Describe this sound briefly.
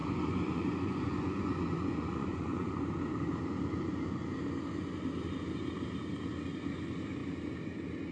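Tracked rice combine harvester running while cutting and threshing: a steady engine and machinery drone that slowly fades as the machine works away from the listener.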